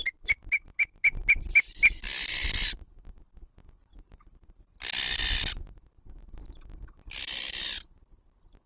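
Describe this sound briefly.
Booted eagle calling.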